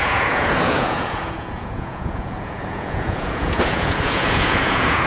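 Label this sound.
road traffic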